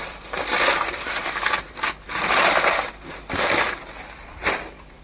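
Plastic film and paper wrapping crinkling and tearing as it is pulled off by hand, in irregular bursts that die down near the end.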